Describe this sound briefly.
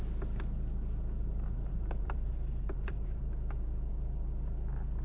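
Cabin sound of a Ford Ranger 2.2 four-cylinder turbodiesel pickup driving on a rough dirt road: a steady low rumble from engine and tyres, with many short sharp knocks and rattles from the cabin as it goes over the ruts.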